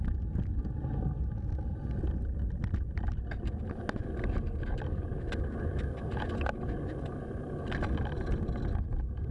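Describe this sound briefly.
Mountain bike riding over a rough dirt track, heard from a bike-mounted action camera: wind on the microphone and a steady low rumble from tyres and frame, with frequent sharp rattles and knocks as the bike jolts over bumps.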